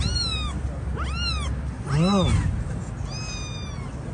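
Kittens meowing: four separate calls, each rising and then falling in pitch, the third lower and the loudest, from a kitten or cat in the group.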